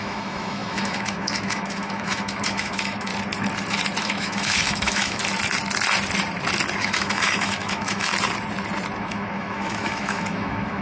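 Small clear plastic packet crinkling and crackling in the hands as it is opened. The rustle runs from about half a second in to near the end, with one sharp crackle about halfway through.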